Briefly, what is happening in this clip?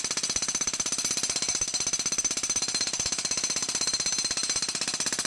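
Corded electric jackhammer hammering steadily without a break, its chisel bit breaking up the concrete of a swimming pool shell.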